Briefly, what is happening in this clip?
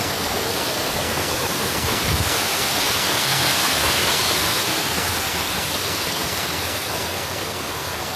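Rushing stream water.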